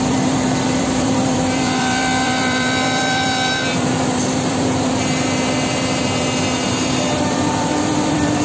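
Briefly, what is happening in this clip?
Multi-spindle CNC woodworking machining center running and cutting wooden parts.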